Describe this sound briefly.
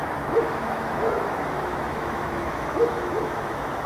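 A bird's short hooting calls, repeated at irregular intervals, over a steady low background hum.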